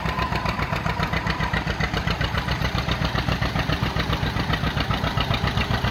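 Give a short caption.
1958 John Deere 620 tractor's two-cylinder engine running at a steady pace with an even, pulsing beat as the tractor drives.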